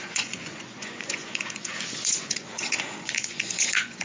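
Plastic wrapping on a Grossery Gang blind-pack can crinkling as it is handled: scattered small crackles, thickening into quick bunches about two seconds in and again near the end.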